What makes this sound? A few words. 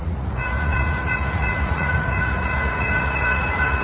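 train horn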